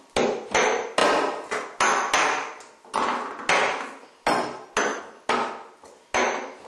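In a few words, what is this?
knocks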